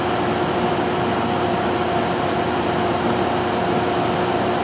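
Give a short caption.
Steady mechanical hum from a stopped Amtrak passenger train at the platform, like its air-conditioning and power equipment running, with a constant two-note drone.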